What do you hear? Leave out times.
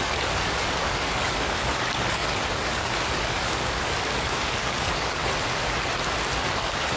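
Steady rain falling, an even, unbroken hiss with a few sharper single drop ticks now and then.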